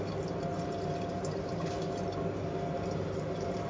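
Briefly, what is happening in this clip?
A laser cutting machine running: a steady hum with a few constant tones under a hiss, with a few faint clicks.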